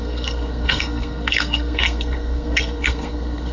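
Close-miked chewing of a mouthful of cinnamon roll, with irregular sharp clicky mouth sounds, over a steady low hum.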